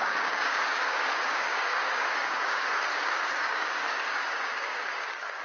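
A large congregation applauding, a steady clatter of many hands that dies away near the end.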